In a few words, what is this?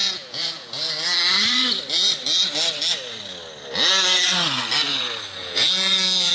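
RC car engine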